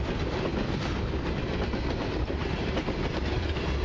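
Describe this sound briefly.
Freight train tank cars rolling steadily past at a grade crossing: a continuous rumble with the clatter of steel wheels on the rails.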